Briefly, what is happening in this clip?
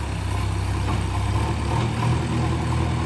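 Diesel tractor engines running steadily.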